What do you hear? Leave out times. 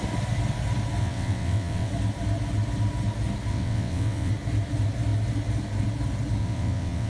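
LS-swapped 6.0-litre V8 with a TVS1900 supercharger and a stage 2 blower cam, idling steadily in a short school bus.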